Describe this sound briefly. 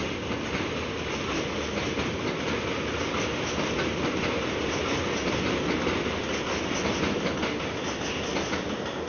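New York City subway train pulling out on an elevated line and picking up speed.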